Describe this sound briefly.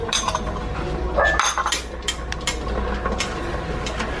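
Metal spoon clinking and tapping against a metal mesh strainer and the rim of a stainless pressure-cooker pot as palm sugar is scraped in. There are several separate clinks.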